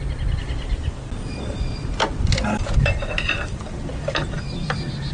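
Hand tools clicking and clinking against metal parts under the hood of a car: six or seven sharp, irregular taps, some with a short metallic ring, as the heat sensor connector is worked loose.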